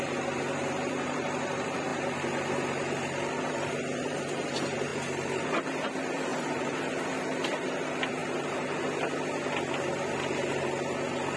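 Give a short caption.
JCB 3DX backhoe loader's diesel engine running steadily while the backhoe digs.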